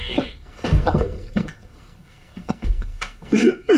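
Men laughing and breathing in short bursts, with a few knocks and rustles of movement; a brief quiet gap a little after two seconds in, then laughter builds again near the end.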